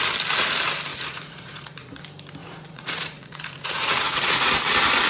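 Disposable plastic piping bag crinkling and rustling as it is handled and stuffing mixture is added, in two spells with a quieter pause in between.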